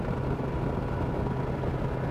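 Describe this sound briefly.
Mercury 200 two-stroke V6 outboard running at high speed, about 45 mph: a loud, steady drone.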